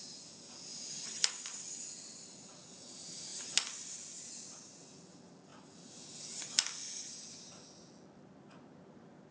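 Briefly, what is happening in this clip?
Clockwork motor of a wind-up toy dog.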